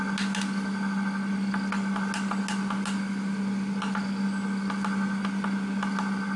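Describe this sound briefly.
Push buttons on a hobby LiPo battery charger being pressed repeatedly: a dozen or so short clicks at irregular intervals, some in quick pairs, over a steady low hum.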